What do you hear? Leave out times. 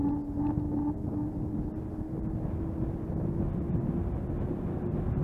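Wind rushing over the microphone and road rumble while moving downhill on asphalt, with a steady hum that slowly rises in pitch as speed builds.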